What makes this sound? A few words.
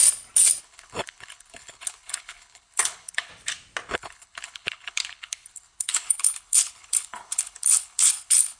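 ratchet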